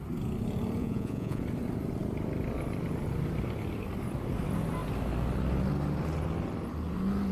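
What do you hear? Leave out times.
Motorcycle riding in slow, congested city traffic: its own engine and the surrounding car and motorcycle engines, with road noise.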